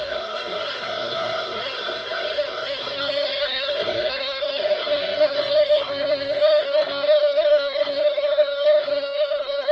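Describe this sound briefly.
WWV time signal on 25 MHz shortwave, received on an XHDATA D-109 portable radio's speaker.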